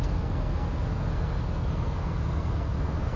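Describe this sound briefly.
Piston engine and propeller of a two-seat tandem light aircraft droning steadily in cruising flight, heard from inside the cabin.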